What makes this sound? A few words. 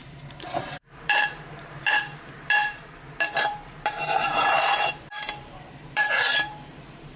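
frying food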